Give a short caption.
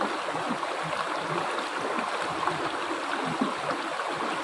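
Rocky mountain stream flowing over boulders in small cascades: a steady rush of water with small irregular splashes.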